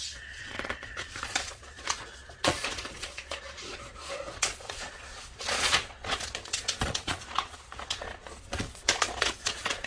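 Paper being handled and wrapped: irregular crinkling and rustling with many small taps and clicks.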